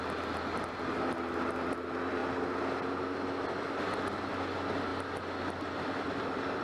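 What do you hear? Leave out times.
BMW motorcycle engine running at a steady road speed under wind and road noise, its engine note coming up more clearly now and then before sinking back into the rush of air.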